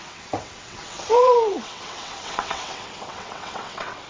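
Pan of food sizzling hard as it flares up in a flambé over a high flame, with a few light clicks of the pan and utensils. About one and a half seconds in, a short loud tone slides up and then down.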